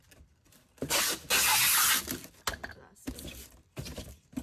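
Packing up a cardboard shipping box: a loud, harsh rasp about a second long, followed by four short, sharp knocks and taps of handling.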